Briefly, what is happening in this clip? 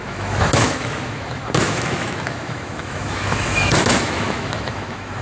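Fireworks going off.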